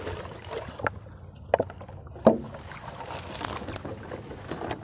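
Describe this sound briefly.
Reed stems rustling and brushing past as someone pushes through a reed bed over water, with water sloshing and irregular snaps and knocks.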